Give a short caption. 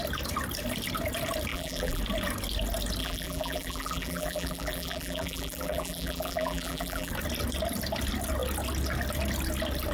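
Aquarium water trickling and splashing steadily, with many small drip-like splashes over it.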